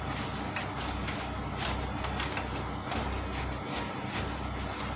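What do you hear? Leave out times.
Hands cleaning and handling the plastic sensor and gear parts of a Canon MP287 inkjet printer's paper-feed mechanism: scattered small plastic clicks over steady rubbing.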